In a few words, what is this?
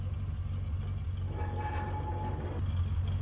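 vehicle engine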